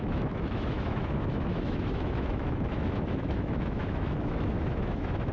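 Wind buffeting the microphone at the open window of a moving passenger train, over the steady running rumble of the train.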